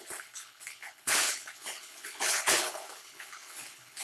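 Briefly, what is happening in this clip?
Foil-lined wrapper of a baseball card pack being torn open and crumpled by hand.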